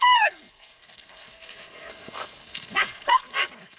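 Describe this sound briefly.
Borzoi puppies whining and yelping in play.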